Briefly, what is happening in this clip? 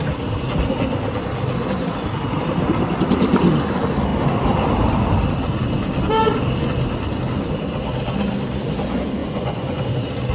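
Rotary single-disc floor scrubber running, its spinning brush working shampoo foam into a rug: a steady motor hum under a wet scrubbing noise.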